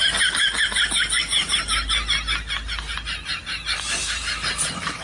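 Sphynx cat chattering: rapid high chirps, about five a second, fading out after about three and a half seconds.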